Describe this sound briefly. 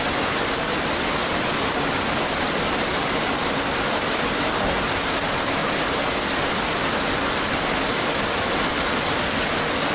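Steady rain, an even hiss with a few louder drop taps now and then.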